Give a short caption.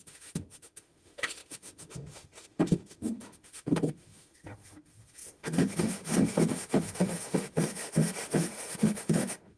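Mason's trowel and a metal straightedge scraping and tapping on a damp sand-cement mortar bed, in scattered strokes.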